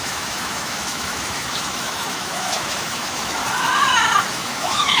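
An Amazon parrot giving short calls that rise and fall: a faint one about halfway through, a louder, longer one just before four seconds in, and a shorter one near the end. A steady hiss runs underneath.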